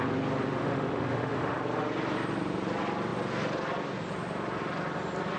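Aircraft engine running with a steady drone, starting suddenly and holding an even pitch throughout.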